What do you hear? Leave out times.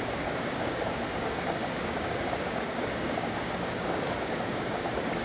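Steady city rain falling, an even, unbroken wash of sound with no single drops standing out.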